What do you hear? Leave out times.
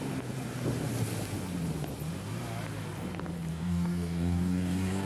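Autobianchi A112 Abarth rally car's four-cylinder engine revving hard through a hairpin.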